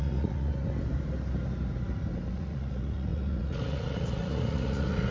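Small outboard motor running steadily under way on an inflatable boat, with wind and water noise. The sound changes about three and a half seconds in.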